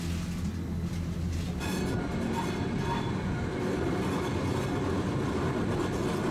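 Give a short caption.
Gornergrat rack railway's electric train running, heard from inside the passenger car: a steady motor hum with several held tones over the rumble of the running gear on the track.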